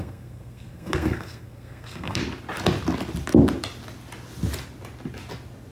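Kitten scrabbling at and bumping a carpet-covered arch on a hardwood floor: a run of irregular bumps and scratchy scuffles, the loudest thump a little before three and a half seconds in.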